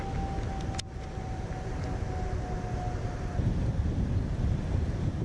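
Wind buffeting the camera microphone, a continuous low rumble. A single sharp click comes about half a second in, and a faint steady high hum stops about two-thirds of the way through.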